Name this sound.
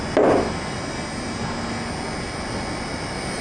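machine parts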